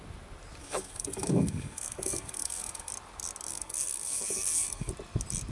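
Spinning reel being cranked in short spurts of high rattling while a hooked bass bends the rod. A heavy thump comes about one and a half seconds in.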